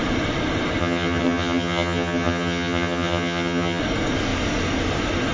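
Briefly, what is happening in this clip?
Embraer Phenom 300E's turbofan engines running, heard inside the cockpit as a steady rush with faint steady whines. Engine number 1 is mid-start just after light-off, with number 2 already running.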